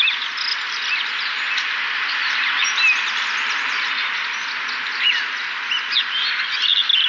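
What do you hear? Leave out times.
Dawn chorus: many songbirds singing and chirping over one another, with quick trills and short notes, over a steady hiss.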